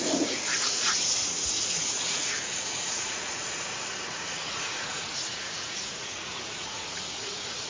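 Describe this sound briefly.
Tap water running onto sliced sea cucumber in a plastic basket as gloved hands rub and rinse the pieces.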